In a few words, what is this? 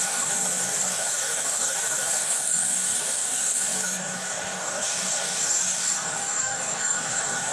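chamfering machine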